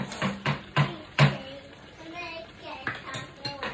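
Small metal spoon clinking against a wok as it dips into the stew's sauce for a taste: a quick run of taps in the first second and a half, the loudest about one and a half seconds in, then a few lighter taps near the end.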